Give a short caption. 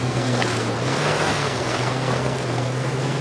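Surf breaking and wind on the microphone.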